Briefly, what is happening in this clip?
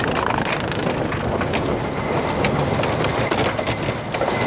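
Wooden roller coaster train being hauled up its chain lift hill: a steady, rapid clatter of the lift chain and anti-rollback ratchet, with the cars rattling on the wooden track.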